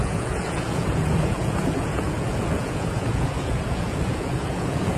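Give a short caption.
Steady rush of churning water running along a concrete wall, with some wind noise on the microphone.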